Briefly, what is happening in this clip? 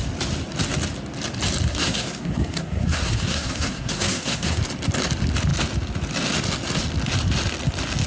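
Thin clear plastic bags crinkling and rustling without pause as soft squishy toys are handled and squeezed inside them, with some duller handling bumps.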